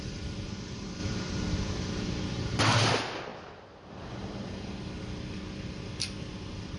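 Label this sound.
revolver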